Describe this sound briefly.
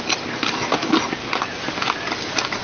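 A person chewing tortilla chip scoops loaded with chili: faint, irregular crunches and mouth clicks.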